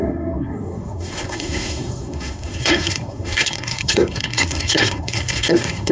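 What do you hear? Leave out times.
Ratchet wrench working loose an 18 mm engine-to-transmission bolt.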